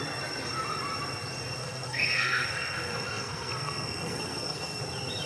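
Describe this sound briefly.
Steady high-pitched insect drone, like crickets or cicadas, in a faint forest ambience.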